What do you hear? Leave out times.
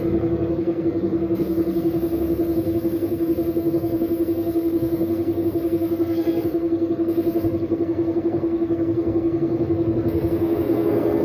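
Paint spray gun hissing in passes, its air cutting off and starting again several times, over the steady hum of an air compressor.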